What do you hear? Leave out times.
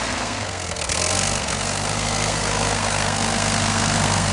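Ford 8N tractor's four-cylinder flathead engine idling steadily.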